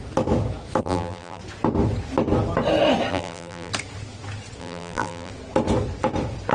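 Butcher's cleaver chopping goat meat on a wooden chopping block: about a dozen sharp chops, most about half a second apart, with a few short pauses between runs.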